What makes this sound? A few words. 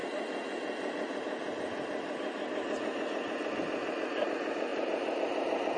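RC truck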